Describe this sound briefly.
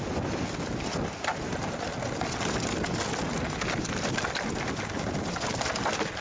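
Mountain bike riding over a rough, stony trail: tyres crunching and the bike rattling with many irregular knocks, with wind on the microphone.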